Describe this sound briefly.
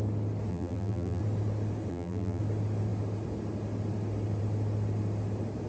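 Harbin Y12E's twin turboprop engines and propellers droning inside the cabin during descent.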